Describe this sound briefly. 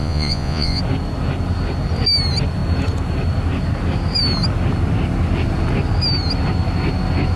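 Birds chirping in short repeated calls.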